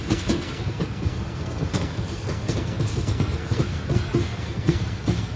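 Tank cars of a Norfolk Southern freight train rolling past. There is a steady low rumble, and the wheels clack over the rail joints again and again.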